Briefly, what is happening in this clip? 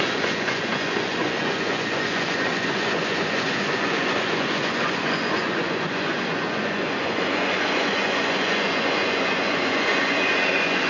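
Freight cars of a long FEC freight train rolling past: a steady, continuous noise of steel wheels on rail, with a faint high wheel squeal running through it.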